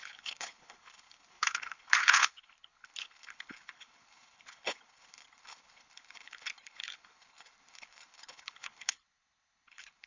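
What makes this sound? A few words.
LEGO gun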